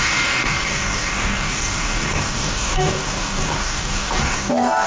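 Japchae glass noodles with vegetables sizzling in oil in a frying pan as they are stirred and tossed with a wooden spoon and chopsticks. This is the final stir-fry after the sesame oil and chives go in. There is a steady high sizzle with a few light knocks of the utensils, and a brief pitched sound near the end.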